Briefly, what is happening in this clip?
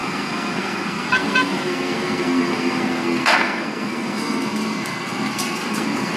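Diesel engines of heavy construction machinery running steadily, their pitch shifting a little.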